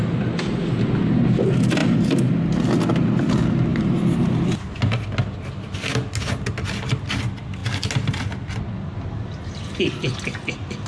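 Water gun being filled at a sink. A steady rush of running water stops abruptly about four and a half seconds in. Clicks and knocks of the plastic gun and its cap being handled follow, then water is poured into the tank from a plastic bottle near the end.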